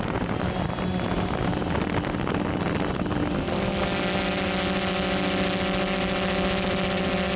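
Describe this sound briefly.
Quadcopter drone's motors and propellers as heard by its onboard camera.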